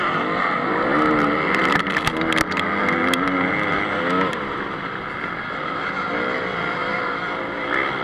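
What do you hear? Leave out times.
Honda CRF 250 motocross bike's single-cylinder four-stroke engine under race throttle, its pitch rising and falling again and again as the rider works the throttle and gears, with a few sharp clicks.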